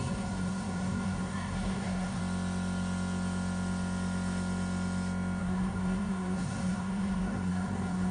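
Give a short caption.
Air compressor running steadily while air is fed through a gauge chuck into a motorcycle tyre on an alloy rim.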